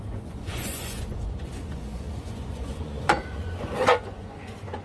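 Two sharp metallic clinks, about three seconds in and again a second later, as the sheet-steel stock muffler of a VW Type 3 is shifted into place and knocks against the engine's exhaust parts. The first clink rings on briefly. There is a short hiss about a second in.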